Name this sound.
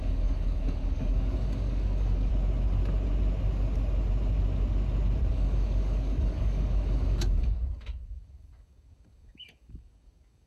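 rumble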